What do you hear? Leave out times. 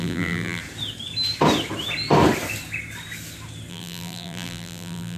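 Small birds chirping repeatedly in short high calls.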